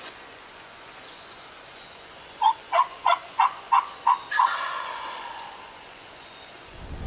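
A run of seven short, evenly spaced turkey yelps, about three a second, the last one drawn out and trailing off. Near the end comes a low rumble of the camera being handled.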